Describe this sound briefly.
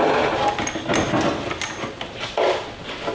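Irregular knocks, clunks and scraping as parts are worked loose and handled on a go-kart frame.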